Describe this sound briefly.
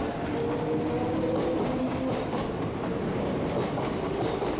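Kintetsu electric train running past the platform, its wheels clacking over the rail joints.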